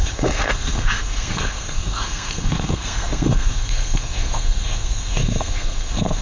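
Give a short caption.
Two West Highland White Terriers scuffling over a basketball.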